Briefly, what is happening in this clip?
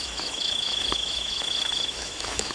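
Night insects calling in a field.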